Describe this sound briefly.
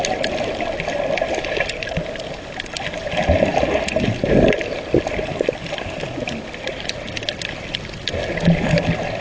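Underwater sound picked up by an action camera in its waterproof housing while snorkelling: muffled water movement and sloshing, with scattered sharp clicks throughout and a few louder swells.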